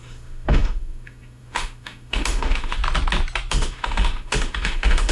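Computer keyboard being typed on: a single keystroke about half a second in and another a second later, then a quick, continuous run of key presses from about two and a half seconds in.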